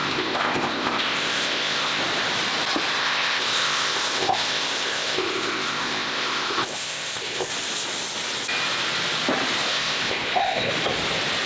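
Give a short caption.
Angle grinder grinding cast steel bucket-tooth adapters: a steady, loud grinding hiss with a thin high whine running under it.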